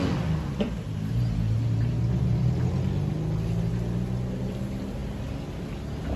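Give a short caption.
Motor vehicle engine passing on the street.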